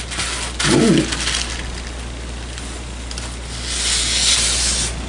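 Paper rustling as the tissue wrapping and contents of a gift bag are handled, loudest for about a second around three and a half to four and a half seconds in.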